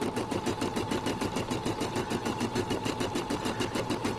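Brother Innovis 990D embroidery machine stitching out an outlined name, its needle working in a fast, even rhythm of several strokes a second over a steady hum.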